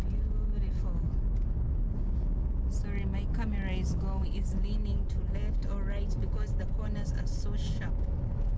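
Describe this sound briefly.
Car driving up a steep mountain road heard from inside, a loud steady low rumble of engine, tyres and wind. Indistinct voices come and go over it.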